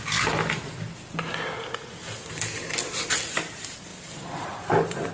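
Handling noise from a small circuit board and a soldering iron being picked up and positioned: a sharp tap at the start, then a few light clicks and rustles.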